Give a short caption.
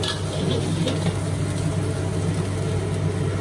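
Metal spatula scraping and clanking against a wok in quick, irregular strokes as fried rice is stir-fried and sizzles, over a steady low hum.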